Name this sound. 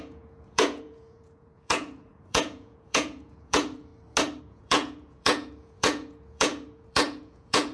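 hammer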